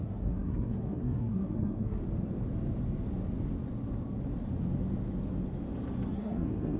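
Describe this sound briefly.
Car driving on a road, heard from inside the cabin: a steady hum of engine and tyre road noise.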